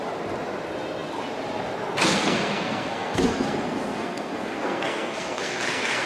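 Two heavy thumps a little over a second apart, each ringing on in a large echoing hall, over a steady murmur of the hall.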